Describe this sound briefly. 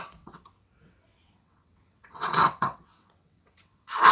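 Someone slurping through a plastic straw from a small cup: about seven short, noisy sucks with pauses between.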